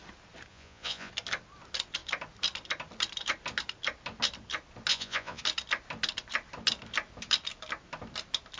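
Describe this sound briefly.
Emerson hydraulic jack being pumped by its handle while it lifts a van: a long run of metallic clicks and clacks with the handle strokes.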